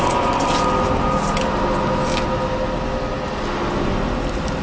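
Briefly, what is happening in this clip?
Horror-film soundtrack drone.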